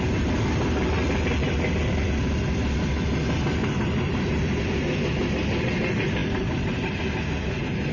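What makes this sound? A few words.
freight train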